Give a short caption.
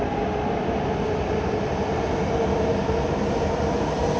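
E7-series Shinkansen trainset pulling out of the station, its traction motors whining in two tones that rise steadily in pitch as it gathers speed, over the rumble of the passing coaches. The sound grows louder.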